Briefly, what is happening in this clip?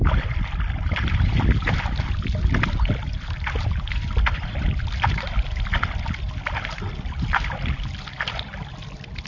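Shallow muddy water splashing and sloshing as hands work in it.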